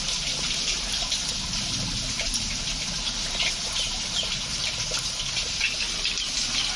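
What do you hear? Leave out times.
Flowing river water, a steady rushing hiss, with occasional faint crackles from a small twig campfire.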